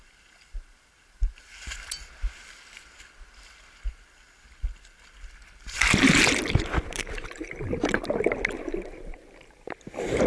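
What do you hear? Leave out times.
Ocean surf washing around a camera at water level.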